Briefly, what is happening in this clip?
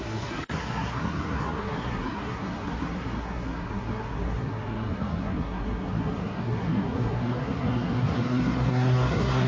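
A tram approaching and running past on street track.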